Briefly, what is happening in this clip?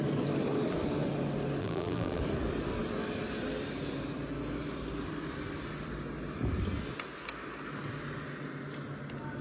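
1980 CTEC chairlift running: a steady low mechanical hum that slowly fades.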